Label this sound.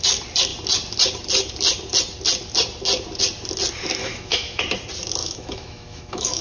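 ratchet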